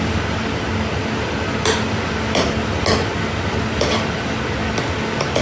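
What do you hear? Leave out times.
A utensil clinking and knocking against a glass mixing bowl while flour is stirred by hand into cookie dough, about nine sharp strikes at irregular intervals. A faint steady hum underneath.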